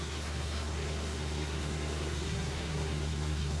75 Hz Flying Plane Sound Loop
This sounds like it's the 2637 Screen...
It's a 2-bladed propeller seaplane at 2250 RPM!
Estimated Start Pitch: D2 (75.000 Hz)
I created the flying plane sound loop in Audacity, with white and pink noise added! The loop here runs exactly 4 seconds!
Added a 3675 Hz tone and more... click the sound sources link...
Normalized to 95% of maximum volume!
(t: 157.60-161.60)
And I created this sound myself!
Want a longer version? Apply the effect "Repeat..." and enter a number between 1 and 33528, or apply the effect "Echo..." with a delay time of exactly 4 seconds and a decay factor of 1 after adding enough silence to the end of this file!
Every time the sound loops, the light patterns change, as shown right here!
You can still use this sound!
64050, 64050Hz, 75, 75Hz, airplane, engine, loop, plane, prop, propeller, sample, seaplane